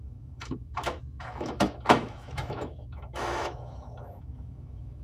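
HP DeskJet 3634 inkjet printer's mechanism at work as the print carriage travels to the ink cartridge access position: a series of clicks and knocks, the loudest about one and a half seconds in, then a brief whir about three seconds in.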